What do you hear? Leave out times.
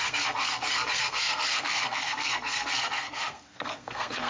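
A metal bench scraper is scraped hard across the steel cooktop of a Blackstone flat-top griddle.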